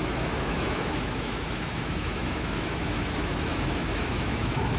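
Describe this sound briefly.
WashTec SoftCare2Pro rollover car wash at work: a steady hiss of water spraying over the car.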